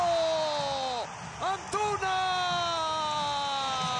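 Spanish-language football commentator's drawn-out goal cry: a held shout of about a second that falls away, then after a brief breath a second, longer held shout sliding slowly down in pitch.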